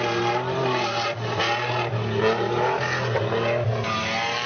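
Toyota Land Cruiser 100-series engine running hard at high revs while climbing across a sand dune, the revs rising and falling, with the spinning wheels throwing sand.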